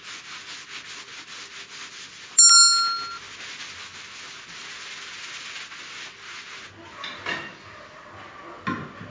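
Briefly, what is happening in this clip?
Cloth wiping back and forth over a wooden workbench top, a steady scratchy rubbing made of repeated strokes.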